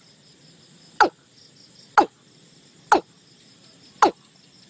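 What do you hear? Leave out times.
Watercock (ayam-ayaman) call recording used as a hunting caller.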